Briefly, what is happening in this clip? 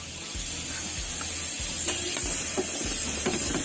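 A steady hiss over a low hum that breaks off at regular intervals.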